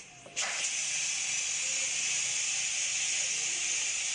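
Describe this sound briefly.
Electric pressure cooker's steam release valve opened by hand after cooking, venting pressure as a loud, steady hiss of escaping steam.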